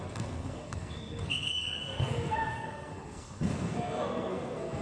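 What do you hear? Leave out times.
A group jogging in sneakers across a hardwood gym floor.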